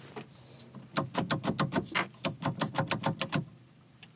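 Rapid rattling clicks, about six a second for some two and a half seconds, from a joint in a yacht's steering linkage under the wheel as it is worked back and forth by hand. This is the rattle being traced; the fitting is a bit loose.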